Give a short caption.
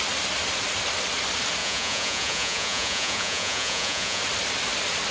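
Small waterfall pouring over rocks into a stream.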